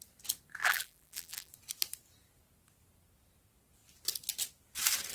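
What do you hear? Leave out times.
Small clear plastic packets of round diamond-painting drills crinkling and rustling as they are handled and laid down.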